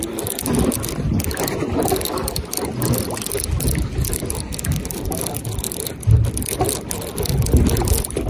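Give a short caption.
Fishing reel clicking as line is cranked in on a bent rod, over a low rumble that comes and goes.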